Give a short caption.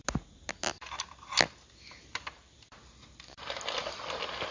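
Sharp clicks and taps of plastic toys being handled.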